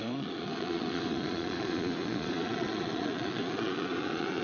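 Portable gas torch burning with a steady, even hiss while it is used to light barbecue charcoal.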